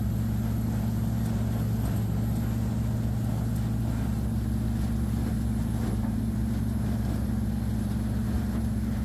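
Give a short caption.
Rotochopper MP2 horizontal grinder running steadily at constant speed, its CAT C7 diesel engine droning while it grinds wood into mulch. A faint high steady whine runs over the drone.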